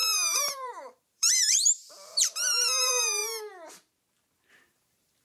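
A Shih Tzu howling along with a rubber squeaky toy being squeezed, in two long rounds, each sliding down in pitch at its end. The howling and squeaking stop about three and a half seconds in.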